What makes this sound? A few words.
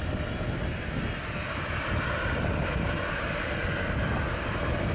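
jet engine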